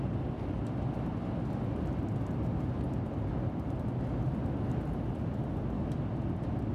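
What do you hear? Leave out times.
Steady cabin running noise inside a 700 series Shinkansen car travelling along the line: an even low rumble that doesn't rise or fall.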